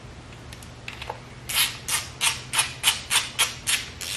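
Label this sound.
ratchet wrench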